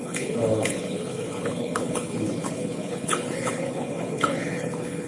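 A person eating rice and beef curry by hand: chewing and lip smacking, with a string of short, sharp, irregular wet clicks.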